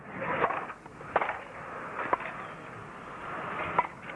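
Tennis rally: four sharp racket-on-ball hits about a second apart over a steady crowd murmur, which is loudest near the start.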